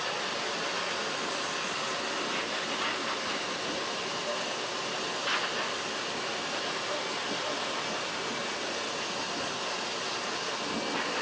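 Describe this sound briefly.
High-velocity pet grooming dryer blowing a steady rush of air through its hose nozzle into a dog's thick coat.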